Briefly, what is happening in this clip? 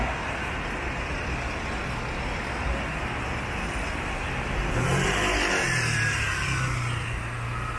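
City street traffic: cars driving past on the road.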